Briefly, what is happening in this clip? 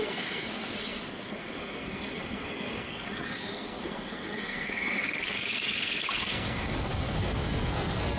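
Tropical ambience of birds calling and insects chirping, with rapid high trills and chirps coming and going.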